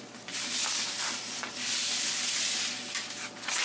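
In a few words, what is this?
paper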